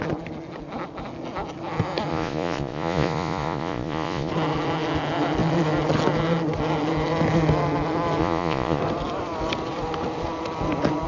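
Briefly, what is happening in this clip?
A colony of wild honeybees buzzing loudly in a droning hum that drifts up and down in pitch, stirred up by a smoking leaf torch held under their open comb. Rustling of leaves and the protective suit runs through it.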